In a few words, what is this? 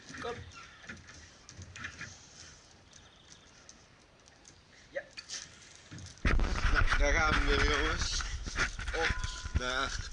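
dog leash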